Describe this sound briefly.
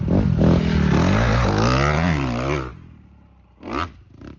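Dirt bike engine being ridden hard, its pitch rising and falling repeatedly with throttle and gear changes.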